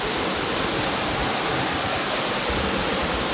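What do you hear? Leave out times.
A waterfall rushing steadily: an even, unbroken hiss of falling water.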